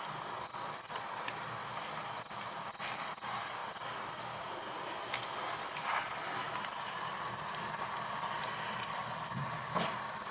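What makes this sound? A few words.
cricket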